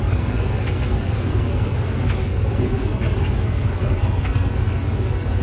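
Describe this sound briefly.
Tractor engine running steadily, a low drone heard from inside the cab as it drives across the field, with a few faint ticks.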